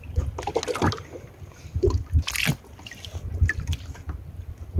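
Seawater splashing and sloshing around a camera held at the surface, with scattered clicks and crackles and one louder splash about two and a half seconds in.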